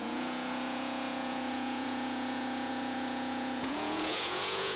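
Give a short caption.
Diesel drag-race trucks' engines running hard at high revs. Their steady notes jump to new pitches several times.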